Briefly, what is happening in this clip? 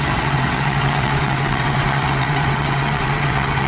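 Sakpatana rice combine harvester running steadily while cutting and threshing rice: a constant engine drone with a thin high whine that wavers slowly up and down in pitch.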